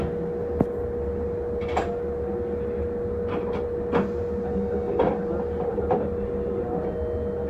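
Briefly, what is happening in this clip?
Stationary Kintetsu electric train giving a steady hum and low rumble while a train on the next track pulls away alongside.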